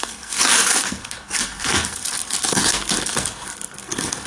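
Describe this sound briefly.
Clear plastic stretch wrap and tape on a cardboard box being pulled and cut open with scissors: irregular bursts of crinkling and tearing plastic.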